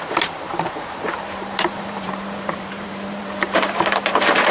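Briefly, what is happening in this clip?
A pet rabbit rustling through hay bedding.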